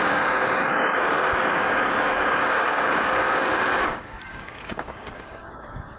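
Precision Matthews PM-1127 metal lathe running with its chuck spinning, a steady mechanical whir that is switched off about four seconds in, followed by a single sharp click.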